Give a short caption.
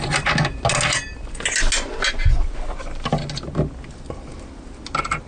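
Handling noise of a heavy cable being fitted to a screw terminal on a DC-DC battery charger: irregular small clicks, scrapes and rattles of metal and plastic.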